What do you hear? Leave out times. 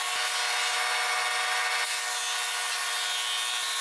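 Power tools working wood. It opens with a handheld rotary tool's small sanding drum grinding a wooden edge, its pitch wavering under load.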